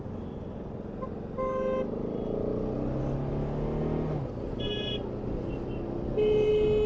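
Vehicle horns tooting three times, briefly about two and five seconds in and longer near the end, over a motorcycle engine running steadily.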